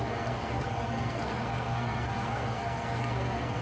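A steady low mechanical hum of room background noise, with a couple of faint ticks about a second in.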